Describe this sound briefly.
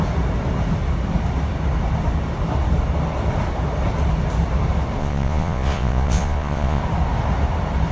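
Inside a British Rail Class 150 Sprinter diesel multiple unit running at speed: a steady low rumble from the underfloor diesel engine and the wheels on the rails. Part way through, a brief louder rushing swell rises and falls back.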